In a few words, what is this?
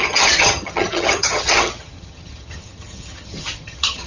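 handling noise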